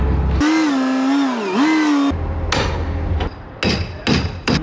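A low steady rumble, then a wavering pitched tone for about a second and a half, then sharp hammer knocks on a plywood shipping crate, several in quick succession near the end, as the crate is opened.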